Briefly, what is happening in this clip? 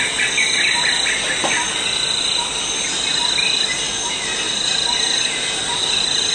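Tropical forest ambience.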